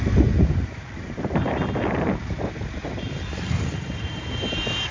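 Road traffic heard while travelling along a street, with wind buffeting the microphone. A vehicle horn sounds steadily from about three seconds in.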